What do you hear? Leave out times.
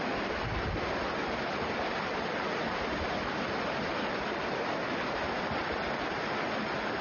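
Muddy floodwater rushing steadily through a street as a dense, even sound of torrential water.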